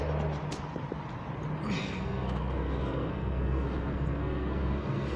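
Steady low rumble of a motor vehicle's engine, with two light taps about a second in.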